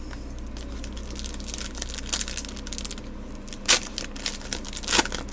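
Foil trading-card pack wrapper crinkling as it is handled and torn open, with two louder crackles about four and five seconds in.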